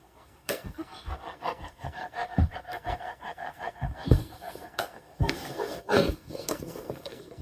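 A Great Pyrenees dog panting right at the microphone: a quick, uneven run of breaths begins about half a second in, with a few sharp clicks mixed in.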